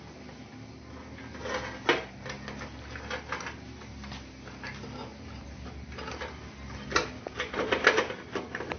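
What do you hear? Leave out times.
Roller drive chain and steel sprockets clinking and rattling as the chain is handled and fitted onto the reverse gearbox's sprocket.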